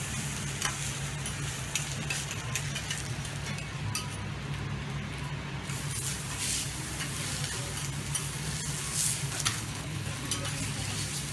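Kobe beef steaks sizzling steadily on a hot teppanyaki steel griddle, with scattered sharp clicks of the chef's knife and fork against the steel. A steady low hum runs underneath.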